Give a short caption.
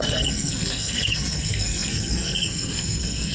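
Insects droning steadily in a high-pitched, unbroken chorus.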